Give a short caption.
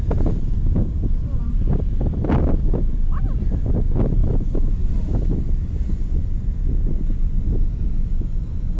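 Steady, loud low rumble inside a car, with wind buffeting the microphone and faint voices now and then.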